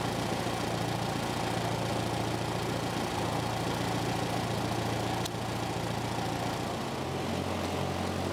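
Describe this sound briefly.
Small Massey-Harris farm tractor's engine running steadily while it tows a light aircraft on a tow bar.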